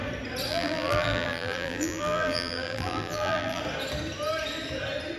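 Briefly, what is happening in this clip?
Basketball bouncing on a gym's hardwood floor during play, the thuds echoing in the large hall, amid indistinct shouts and voices from players and spectators.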